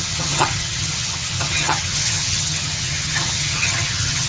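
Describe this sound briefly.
Chicken and potato pieces sizzling in a pan of onion-tomato masala while being stirred.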